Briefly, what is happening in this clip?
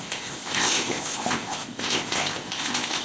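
Paper courier bag crinkling and tearing as it is ripped open by hand, in irregular rustles and rips.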